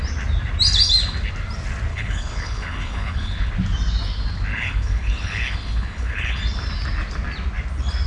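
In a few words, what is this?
ducks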